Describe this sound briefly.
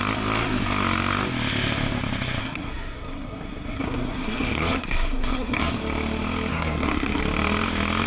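Yamaha Raptor quad's single-cylinder four-stroke engine revving up and down under riding load.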